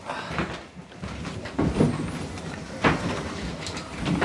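Chairs and table knocked and scraped as people get up and move away, with a few sharp knocks about a second and a half, three seconds and near the end.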